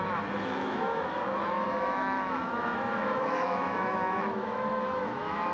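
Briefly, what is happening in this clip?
A herd of Simmental–Black Angus cross cattle mooing, many calls overlapping without a break.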